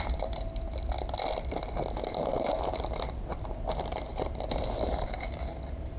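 Pokémon card booster pack wrapper crinkling as it is torn open and the stack of cards is pulled out, the loudest crinkling about two seconds in.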